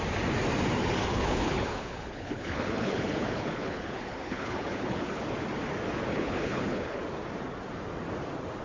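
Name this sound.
ocean waves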